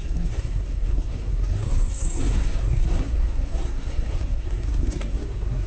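Steady engine and road rumble heard inside a moving van's cabin, with faint voices in the background and a brief high hiss about two seconds in.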